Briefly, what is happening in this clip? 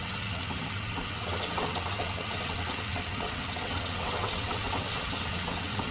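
Breaded vegetable cutlets deep-frying in hot oil: a steady sizzle full of fine crackling that comes up as the cutlets go in, over a low steady hum.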